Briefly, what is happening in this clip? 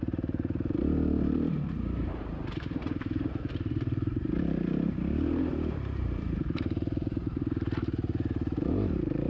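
Dirt bike engine on the move, revving up and falling back again and again as the throttle is opened and shut. Occasional short knocks and clatter from the bike over the rough trail.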